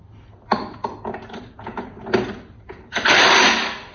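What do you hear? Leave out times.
Cordless impact wrench hammering on the clutch boss nut, run on its highest setting.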